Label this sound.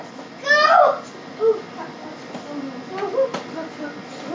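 children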